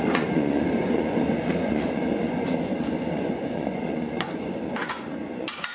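Propane forge burner running, a steady rushing noise with a few light clicks, fading out near the end.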